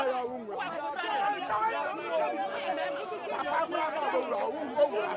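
Women arguing loudly, several voices shouting and talking over one another, with crowd chatter behind them.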